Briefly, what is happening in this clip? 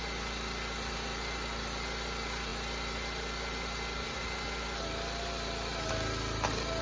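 Gas engine of an Eastonmade Ultra hydraulic log splitter running steadily while it forces a large white oak block through the wedge. A few sharp cracks and knocks of the wood splitting and pieces dropping stand out.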